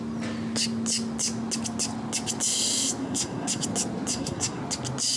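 A toy Mega Bloks engine pushed along a tabletop: a string of quick sharp ticks, about three or four a second, with two longer hisses, one near the middle and one at the end.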